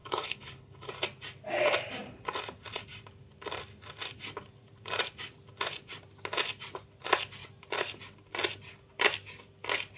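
Kitchen knife chopping red curly chilies on a wooden cutting board: a steady series of short, sharp knocks, about two to three a second.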